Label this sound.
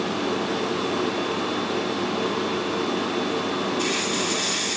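metal lathe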